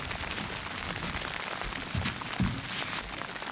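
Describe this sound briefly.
Hail pattering down, a dense crackle of small ticks.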